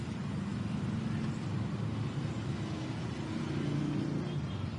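Street traffic: motorcycles and cars running past, a steady engine rumble, with one engine's note standing out briefly past the middle.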